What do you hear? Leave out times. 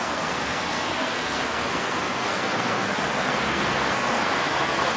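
Steady rushing hiss of outdoor street ambience, with no voices.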